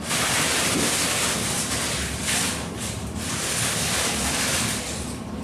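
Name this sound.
cat tunnel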